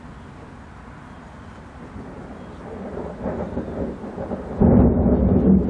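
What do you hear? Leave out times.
Thunder: a low rumble builds.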